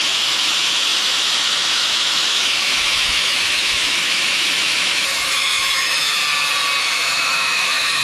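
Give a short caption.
Angle grinder running against the steel chassis frame rail: a steady, loud grinding with a whine that dips in pitch briefly as it loads up.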